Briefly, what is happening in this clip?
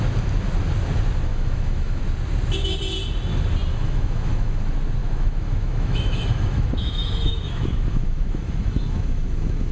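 City traffic heard from inside a moving taxi: a steady low rumble of the car and road.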